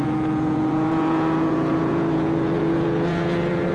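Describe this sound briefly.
Triumph Street Triple's three-cylinder engine running at highway cruising speed.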